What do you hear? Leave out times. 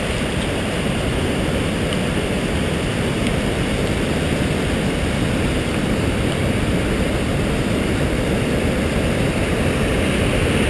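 Floodwater of a swollen river rushing and pouring over a weir.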